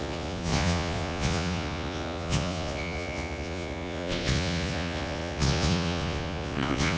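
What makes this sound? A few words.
basketball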